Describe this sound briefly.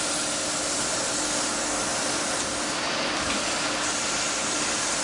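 Mechanical CNC turret punch press running on thin stainless steel sheet.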